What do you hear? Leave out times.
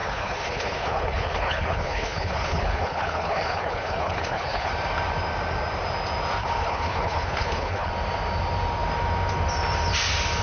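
CSX diesel locomotives rolling slowly through a rail yard, their engines giving a steady low rumble under a thin, steady wheel squeal.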